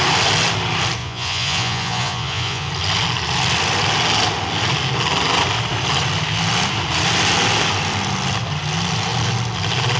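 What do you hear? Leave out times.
Several eight-cylinder demolition derby cars running together, their engines revving up and down, with now and then the crash of cars ramming one another.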